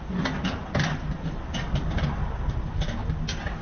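Steady low machinery hum in a metal workshop, with about ten irregular sharp metallic clicks and taps from work on a stainless-steel silencer.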